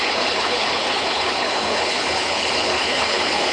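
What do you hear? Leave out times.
MQ-9 Reaper's turboprop engine running on the ground with its propeller turning, a steady noise with a faint high whine slowly rising in pitch.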